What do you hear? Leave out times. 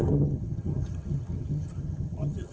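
Wind rumbling on the camera's microphone while the wearer moves through the reeds.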